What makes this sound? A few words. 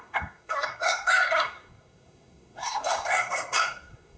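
macaw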